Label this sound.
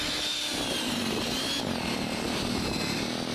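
snow blower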